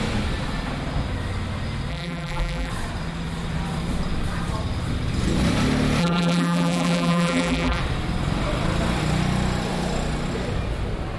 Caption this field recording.
Bird sound, Traffic sound, Small market, Under the bridge